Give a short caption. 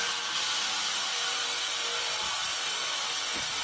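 Sawmill bandsaw blade cutting lengthwise through a pine board fed on a carriage: a steady, high rasping saw noise.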